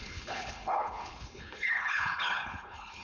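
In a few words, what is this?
dog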